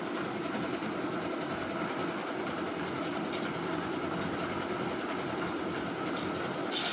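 Lift-type concrete mixer running steadily as its drum turns. Near the end there is a short rush as a pan of aggregate is tipped into the drum.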